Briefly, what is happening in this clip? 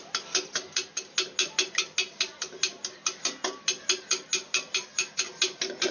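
Wire balloon whisk beating a thin liquid mixture in a ceramic bowl.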